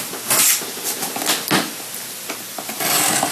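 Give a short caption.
Fingers scratching and picking at the packing tape and flap of a cardboard shipping box: a few short scrapes.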